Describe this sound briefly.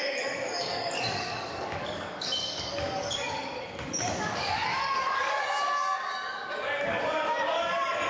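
Basketball game sounds in a large gym: a ball bouncing on the hardwood floor as players dribble, with players and spectators calling out and the sound echoing around the hall.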